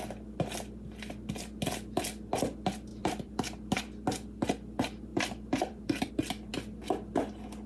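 A utensil scraping and knocking against the inside of a glass mixing bowl as brownie batter is cleared out into a baking pan, in quick, regular strokes about three a second.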